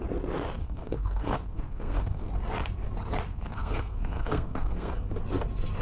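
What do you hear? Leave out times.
Close-miked biting and chewing of frosty ice chunks: a dense run of crisp crunches and crackles.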